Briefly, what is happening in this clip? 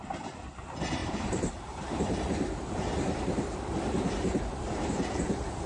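JR Kyushu 305 series electric train passing close by, its wheels clattering on the rails.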